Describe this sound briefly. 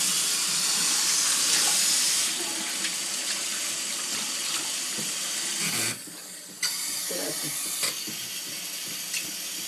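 Bathroom sink faucet running into the basin, a steady rush of water while a hand adjusts the tap to change the bath water.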